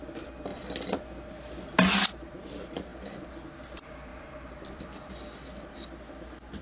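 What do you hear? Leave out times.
Cookware and utensils handled on a kitchen counter.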